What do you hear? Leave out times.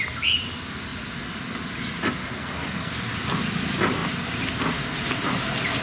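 Stone roller grinding spice paste on a flat stone grinding slab: rapid, rhythmic scraping strokes of stone on stone.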